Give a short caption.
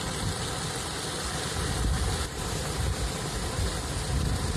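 Small rocky stream running over stones, a steady rushing, with louder low rumbles a few times.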